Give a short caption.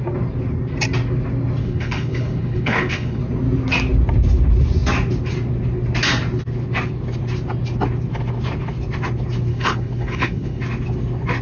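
Hex driver working screws out of an RC buggy's carbon-fibre shock tower: scattered light clicks and scrapes of the tool in the screw heads and of parts being handled, over a steady low hum.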